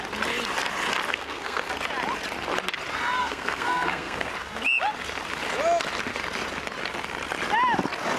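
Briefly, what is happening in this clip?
Outdoor ice hockey play: skate blades scraping on the ice and sticks clacking against the puck, with voices of players and onlookers calling in the background.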